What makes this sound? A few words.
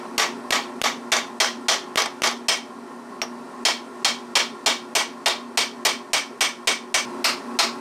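hammer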